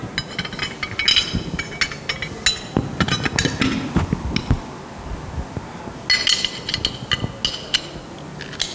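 Metal drilling-jig parts being snapped and fitted onto an AR-15 80% lower receiver by hand: scattered light clicks and clinks with a short metallic ring, in three small clusters.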